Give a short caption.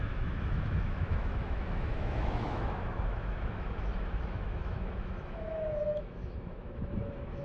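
Steady engine and rushing noise of a vehicle.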